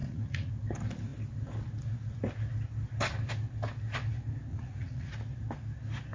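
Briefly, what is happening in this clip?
Footsteps on rubber floor mats and cedar wood chips: scattered light clicks and crunches over a steady low hum.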